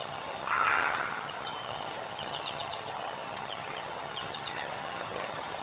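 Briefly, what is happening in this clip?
A songbird in the background singing short whistled notes repeated three or four at a time, with a few sharp taps.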